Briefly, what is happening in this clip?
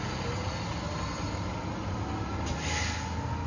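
Diesel fire engine and ambulances driving slowly through an intersection one after another, engines running, with no sirens.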